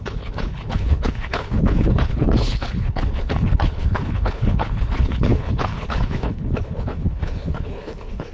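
A runner's footfalls in a quick, steady rhythm on a gravel path, picked up by a camera carried in the runner's hand, over a low steady rumble.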